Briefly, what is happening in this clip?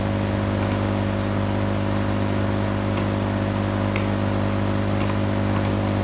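Steady low electrical mains hum.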